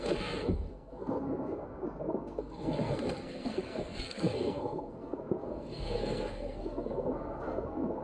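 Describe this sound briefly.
Kayak being paddled hard. The paddle blades dig and pull through the water, and water splashes and rushes along the hull.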